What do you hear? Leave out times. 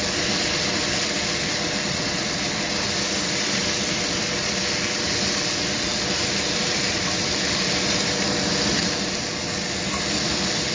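White rice frying in melted butter in a hot stainless-steel pot, sizzling steadily as it is stirred with a slotted spoon.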